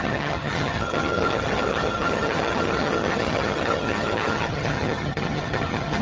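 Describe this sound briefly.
Drill press running with its cutter chattering against the steel shell of a hermetic refrigerator compressor, cutting the shell open along its seam. A steady, dense rattle of metal on metal.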